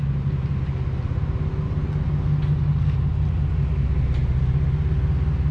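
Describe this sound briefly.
Chevrolet Silverado pickup's engine running with a steady low rumble as the truck rolls slowly forward.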